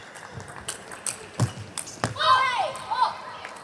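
Table tennis rally: the ball clicking off bats and table in quick succession, with two louder hits about a second and a half and two seconds in. A player shouts just after the point ends.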